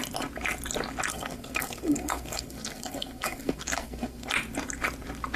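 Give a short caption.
Close-miked chewing and biting of skin-on sausages, with snappy casings giving wet clicks and crunches at an irregular pace.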